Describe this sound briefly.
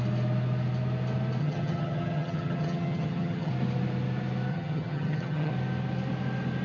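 Diesel railcar heard from on board, its engine droning under power while a whine rises slowly in pitch as the train gathers speed.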